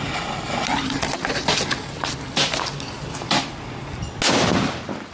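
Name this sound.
firecracker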